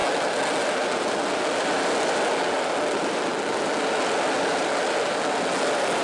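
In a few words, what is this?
crowd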